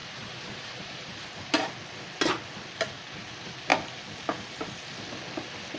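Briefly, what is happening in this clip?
Beef, onions and ginger sizzling in a hot frying pan as soy sauce is poured in.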